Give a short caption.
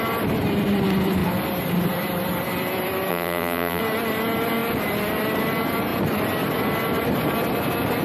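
KZ shifter kart's 125 cc two-stroke engine at racing speed, its revs climbing and dropping again and again as it accelerates through the gears and slows for corners.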